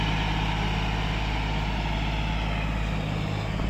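John Deere 5045D tractor's three-cylinder diesel engine running steadily under load as it pulls a trailer through soft, muddy field ground.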